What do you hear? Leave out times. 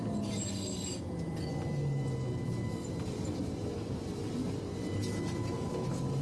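Budapest Ganz tram running on its rails, heard from inside.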